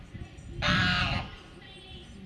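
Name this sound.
goose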